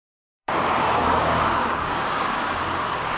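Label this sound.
traffic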